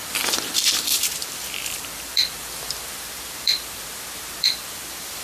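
Soft rustling of a gloved hand turning a stone on a concrete floor, then three isolated sharp clicks about a second apart.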